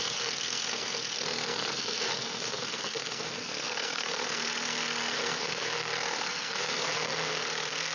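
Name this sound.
jigsaw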